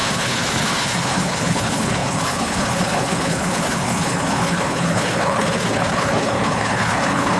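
Green farm harvesting machine running steadily while cutting corn: a loud, even engine drone with several steady tones in it, stopping abruptly near the end.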